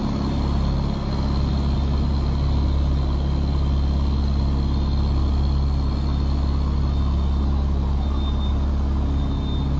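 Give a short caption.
Semi truck's diesel engine running steadily while the truck drives, a constant low drone.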